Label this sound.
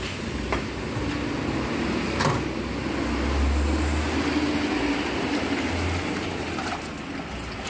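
dishes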